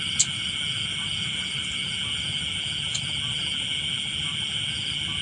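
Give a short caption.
Steady night chorus of insects, a high shrill drone with a faint pulsing above it, over a low steady rumble.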